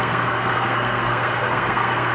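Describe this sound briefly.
Steady hum and hiss of a running kitchen appliance with a thin high whine, behind a pan of hotcakes cooking on low heat. A few light clicks.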